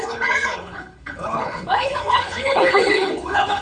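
Several people talking over one another in a room, some voices high-pitched, with a brief lull about a second in.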